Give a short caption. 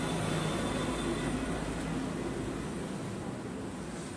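Steady rumble of road traffic, with vehicle horns tooting several times.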